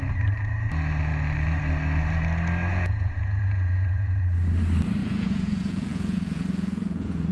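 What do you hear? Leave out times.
Motorcycle engine running under way, heard from a camera mounted on the bike, its note stepping up and down a few times.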